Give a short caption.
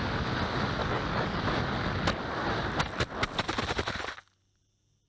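Loud, steady wind rush over a model aircraft's onboard camera as it flies low.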